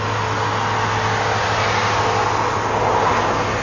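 Steady motor vehicle noise: a low engine hum under a broad rushing sound that swells slightly past the middle.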